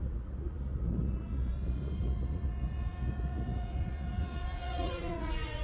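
Rambler RS flying wing's electric motor and propeller whining, growing louder as it comes in and dropping in pitch as it passes by about five seconds in. Gusty wind rumbles on the microphone throughout.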